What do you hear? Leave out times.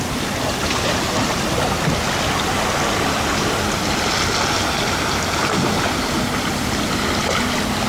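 Water swishing and lapping around a wooden canoe on calm seawater, with scattered small clicks.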